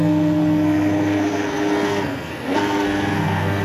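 Outboard motor running at speed on a boat, a steady engine note that dips briefly a little past halfway, then rises again.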